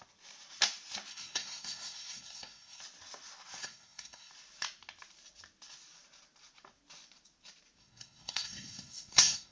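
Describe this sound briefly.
A sheet of paper being folded and handled: irregular rustling and crinkling, with frequent short, sharp crackles.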